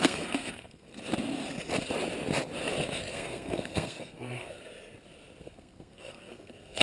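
Soft sloshing and rustling as bare hands reach into an ice-fishing hole and handle the line and water, with scattered small clicks and a couple of sharper knocks near the end.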